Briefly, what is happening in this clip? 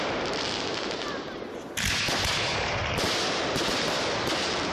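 Large professional fireworks display.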